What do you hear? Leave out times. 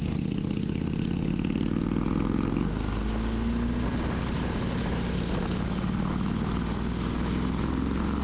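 Motorcycle engine heard onboard while riding, its note climbing and dropping back several times with the throttle, over wind rush.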